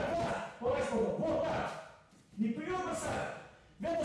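Speech: a voice talking in short phrases, with a brief pause in the middle.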